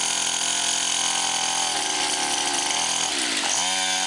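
A 50cc pocket dirt bike's small engine running under a child rider at a steady pitch, easing off briefly a little over three seconds in, then climbing back up.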